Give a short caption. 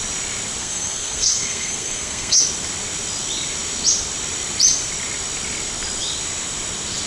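Outdoor natural ambience: a steady, high-pitched insect drone.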